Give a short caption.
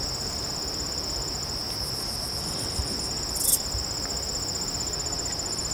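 Insect chorus, crickets by the sound of it: one steady high-pitched drone.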